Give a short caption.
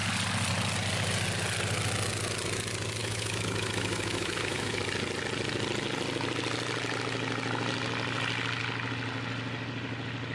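Wright J5 radial engine of a Spirit of St. Louis replica running at full takeoff power as the monoplane lifts off and climbs past.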